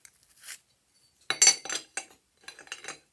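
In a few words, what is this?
craft material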